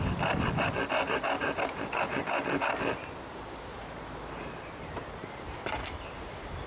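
Disston No.5 backsaw, freshly filed with 6 degrees of rake and 5 degrees of fleam, starting a cut in a board with rapid short strokes, about four to five a second, its thumb-guided blade rasping through the wood. The strokes stop about halfway through, and a couple more come near the end.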